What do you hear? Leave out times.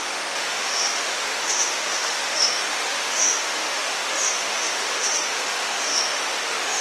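Forest ambience.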